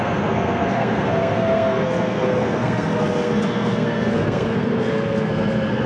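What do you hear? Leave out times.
Running sound inside the motor car of a JR West 223 series 1000-subseries electric train with Hitachi VVVF inverter control.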